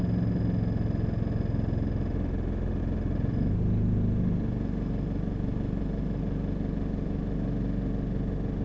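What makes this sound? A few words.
car engine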